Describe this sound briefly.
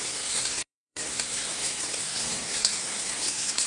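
Steady rain falling, an even hiss full of the dense ticking of drops.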